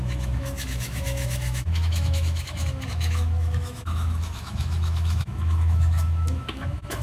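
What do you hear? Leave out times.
Toothbrush scrubbing teeth, in uneven strokes.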